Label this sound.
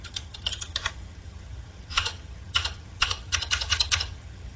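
computer keyboard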